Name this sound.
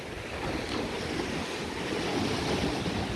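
sea waves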